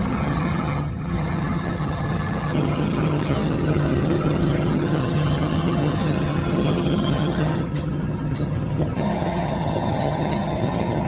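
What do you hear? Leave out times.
Gas torch burning with a steady rushing noise as it heats a cast iron cylinder liner and melts a filler rod onto it. The noise dips briefly a couple of times.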